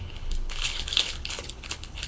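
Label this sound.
foil wrapper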